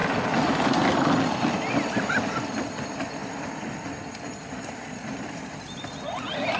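Peg Perego John Deere Gator ride-on toy, running on 24 volts, driving away. Its plastic wheels rumble over brick pavers and concrete and its electric drive motors whir, loudest about a second in and then fading as it moves off. Near the end a whine rises quickly in pitch and then holds, as the motors spin up.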